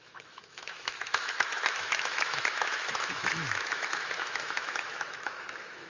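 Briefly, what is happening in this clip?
Audience applauding.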